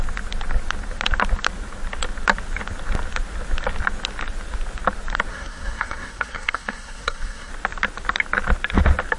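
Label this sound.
rain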